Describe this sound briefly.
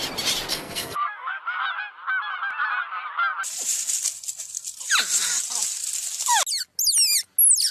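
A string of short, unrelated animal-call recordings cut abruptly one into the next, among them several series of high, arched chirping calls.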